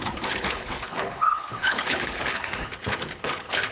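Stepladder being carried and set against a wall: a run of knocks, clatters and scrapes, with a couple of short squeaks about one and a half seconds in.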